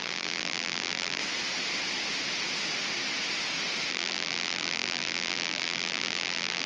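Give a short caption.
High waterfall crashing into the basin below: a dense, steady rush of falling water with no breaks.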